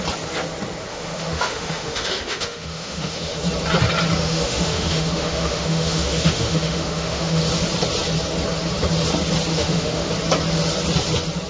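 Food sizzling in a hot pan while being stirred, with occasional scrapes and clicks of the utensil. The sizzle grows louder about three seconds in and eases near the end, over a steady low hum.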